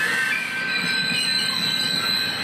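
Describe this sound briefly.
Bilevel commuter coaches rolling past close by.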